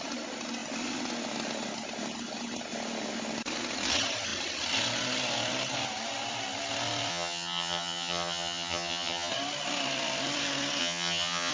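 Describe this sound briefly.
Large two-stroke chainsaw with a long bar running as it cuts into a big log, its engine pitch wavering up and down with the load.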